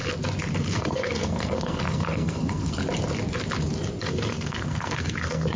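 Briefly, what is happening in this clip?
A soaked bar of soap squeezed and kneaded in thick lather by bare hands: a dense run of irregular wet squelches, with the foam and bubbles crackling and popping.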